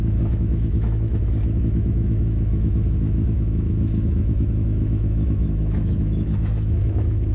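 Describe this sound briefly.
Off-road vehicle engine running at a steady pace over a bumpy dirt trail, with scattered knocks and rattles from the bumps.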